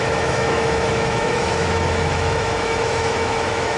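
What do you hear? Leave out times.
Electric heat gun running steadily, its fan giving an even blowing noise with a constant hum.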